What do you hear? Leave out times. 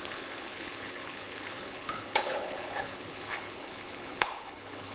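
A metal spoon scraping and knocking against a nonstick frying pan as cooked vegetables are scooped out onto a plate, in irregular strokes over a steady faint hiss.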